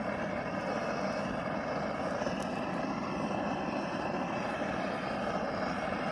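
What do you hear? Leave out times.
Hand-held LPG gas burner torch running with a steady rushing flame as it singes the hair off a beef trotter.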